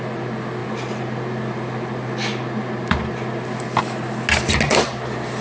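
A steady low hum with a few scattered clicks and, after about four and a half seconds, a short cluster of louder knocks, like things being handled.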